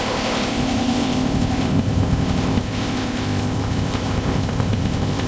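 DJI Phantom quadcopter's motors and propellers whining steadily, heard up close from the camera on board, over a rushing hiss; the pitch wavers slightly as the drone manoeuvres.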